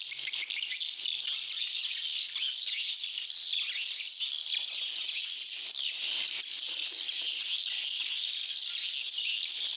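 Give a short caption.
Swiftlet call recording: a dense, continuous twittering of many high-pitched swiftlet chirps, the kind of looped lure sound played in swiftlet houses to draw the birds in to nest.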